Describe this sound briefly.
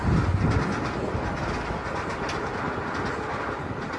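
Steady rumbling, clattering mechanical noise of amusement-park rides running, with three louder low rumbles.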